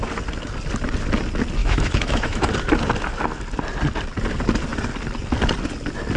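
Mountain bike riding fast down dry dirt singletrack: tyres rolling over dirt, leaf litter and stones, with frequent clicks and clatter from the bike over the bumps.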